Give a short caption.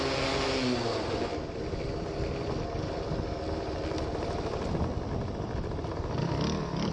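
Engine of a 1973 Suzuki RV75, a small two-stroke single, running while riding over gravel. Its pitch rises and falls with the throttle.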